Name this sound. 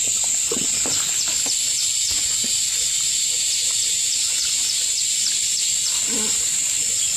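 insects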